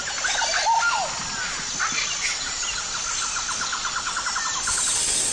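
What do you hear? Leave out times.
Nature-sound ambience: scattered bird chirps and calls over a steady pulsing insect trill.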